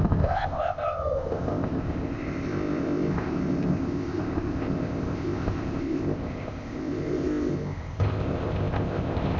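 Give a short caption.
A vehicle engine running at a steady speed under wind noise on the microphone, its pitch dipping and rising briefly a few times.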